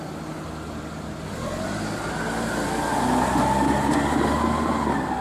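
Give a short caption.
A passing vehicle.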